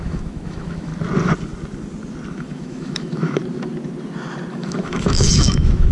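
Wind rumbling on the camera's microphone, with a few light clicks. From about five seconds in it gets louder, with rubbing and handling noise as a hand reaches for and grips the camera.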